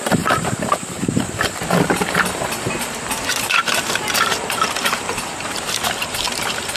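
Split firewood pieces clacking and knocking against each other as they are stacked onto a canvas log carrier, in a run of irregular wooden knocks with the loudest clack about three and a half seconds in.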